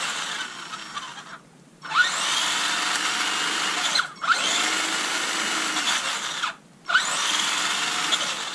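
HBX Protector RC buggy's electric motor and drivetrain whirring as the throttle is blipped with the wheels spinning in the air: four runs broken by three short pauses, each run starting with a rising whine. It is a test run after a spur gear replacement, with the new gear meshing well.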